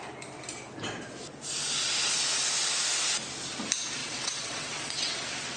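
Food sizzling and crackling in a hot pan during stir-frying, with a louder steady hiss for under two seconds about a second in.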